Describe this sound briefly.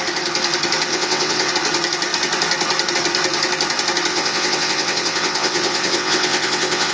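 LePage toy electric boat's motor running with a loud, rapid, steady mechanical rattle.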